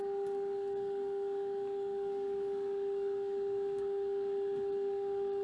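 Hallicrafters S-120 shortwave receiver's speaker sounding the signal generator's test tone: one steady, even pitch with a fainter overtone above it. The receiver is tuned to the generator's 1400 kHz signal and its output is being peaked by ear during alignment of trimmer C1.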